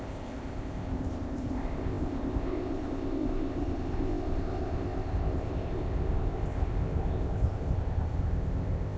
Grünau, Berlin - S-Bahn, station ambience
S-Bahn station, Grünau near Berlin, station ambience, Sunday afternoon
(SD702, DPA4060)